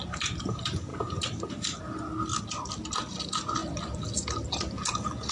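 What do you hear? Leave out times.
A person chewing fried fish and rice close to the microphone, with many small, quick mouth clicks and smacks.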